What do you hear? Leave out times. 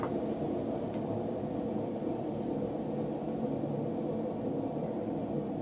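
A forge running steadily while the iron heats.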